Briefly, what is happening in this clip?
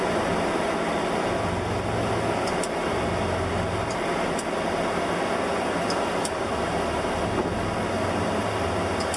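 Airbus A300-600R flight-deck noise in flight: a steady rushing of airflow and air conditioning, with a low engine hum that swells and fades underneath, the engines set at high thrust.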